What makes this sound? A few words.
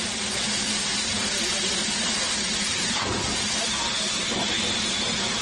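steam locomotive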